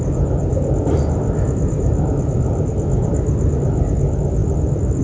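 Steady low background rumble, with a faint continuous high-pitched pulsing whine over it and a light click about a second in.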